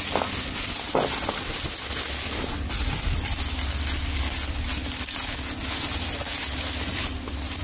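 Plastic bubble wrap crinkling and rustling as hands handle it and pull it off a small cardboard box, with irregular crackles throughout and a couple of brief squeaks early on.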